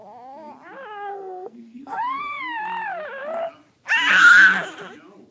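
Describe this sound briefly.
Baby vocalizing in long drawn-out vowel sounds that rise and fall in pitch.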